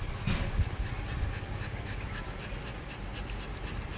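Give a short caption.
A dog panting.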